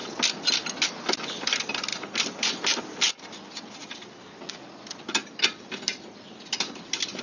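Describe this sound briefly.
Socket ratchet clicking in runs of short, sharp clicks as it is swung back and forth, undoing the 17 mm bolt on the ball joint of a car's front suspension.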